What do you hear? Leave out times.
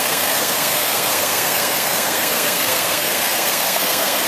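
River water rushing over rocks in shallow rapids, a steady, even rush that does not change.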